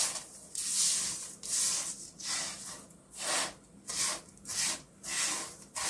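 Silicone spatula stirring toasted shredded kadayıf pastry and sugar around a nonstick frying pan: a run of dry scraping strokes, about one to two a second.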